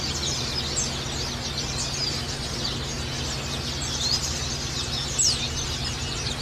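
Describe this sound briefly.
White-eye (pleci) singing in the rapid, continuous ngecal style: a dense stream of high, quick chirps.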